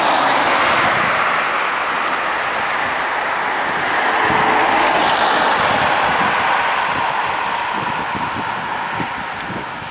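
Road traffic: two cars pass, the first right at the start and the second about four and a half seconds in, each a swell of tyre and engine noise that fades away.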